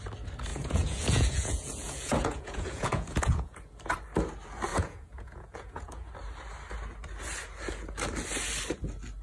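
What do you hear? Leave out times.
Paper and card inserts of a vinyl LP package being handled: irregular rustling and crinkling, with a few sharp knocks and scrapes.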